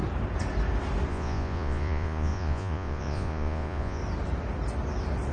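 Birds chirping in short, falling calls every second or so over a steady low outdoor rumble.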